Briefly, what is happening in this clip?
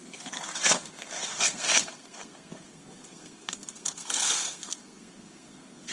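Creek gravel being dug by hand and screened: a shovel scraping and striking stones, with scattered clicks and clatter of pebbles.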